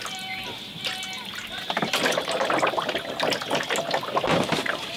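Water splashing over a wet-collodion glass plate in a darkroom tray as it is rinsed, the splashing getting busier about two seconds in. A sharp knock sounds about four and a half seconds in.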